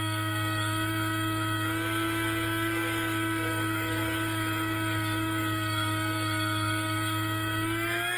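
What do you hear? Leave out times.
ParkZone Icon A5 RC seaplane's electric motor and propeller heard from on board, a loud, steady whine.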